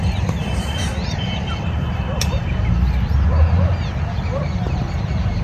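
Many birds calling, a steady scatter of short chirps and calls, over a low rumble that grows louder near the end.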